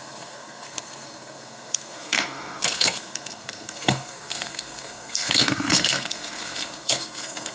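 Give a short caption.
Small metal clicks and clinks of steel tweezers working on the brass insert of a vintage Firebird butane lighter.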